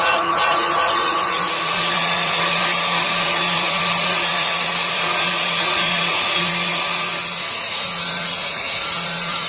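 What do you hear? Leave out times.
Angle grinder fitted with a wire brush running steadily against a clamped forged steel blade, scouring off rust and forge scale.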